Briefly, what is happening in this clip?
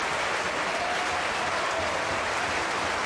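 A large concert-hall audience applauding steadily.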